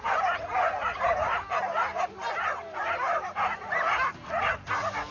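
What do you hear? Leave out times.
A large pack of dogs yipping, barking and whining excitedly, many high yelps overlapping without a break. They are worked up waiting for a big ball held overhead to be thrown.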